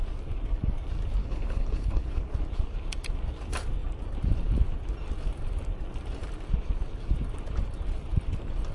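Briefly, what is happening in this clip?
Wind buffeting an action camera's microphone on a moving bicycle: a steady low rumble.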